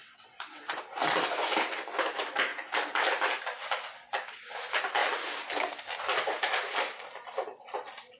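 Dry cannabis bud being crumbled and broken up between the fingers, with the stem picked out: irregular dry crackling and crinkling.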